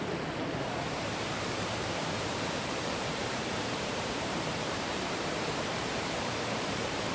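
Artificial waterfall cascading over a rock wall into a pool: a steady rush of falling water that grows hissier about a second in.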